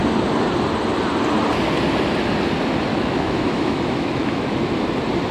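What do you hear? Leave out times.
Steady rushing rail-yard noise as an EF510 electric locomotive rolls slowly over the yard's points toward the listener, with no distinct clicks or horn.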